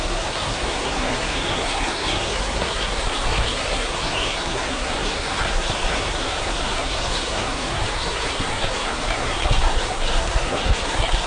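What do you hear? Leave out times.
Birds singing and chirping in riverside woodland over a steady rushing noise and a low rumble.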